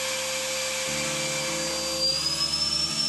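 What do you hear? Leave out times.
Vacuum motor of a homemade vacuum-forming machine running steadily with a hiss and whine.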